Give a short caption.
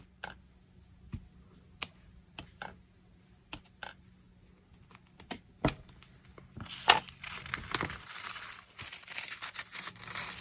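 Wooden rubber stamp knocked against paper in about ten light taps.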